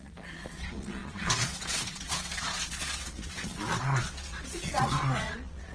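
A small dog whining a few times, in short calls.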